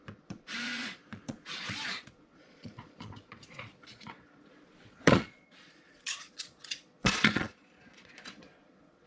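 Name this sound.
electric screwdriver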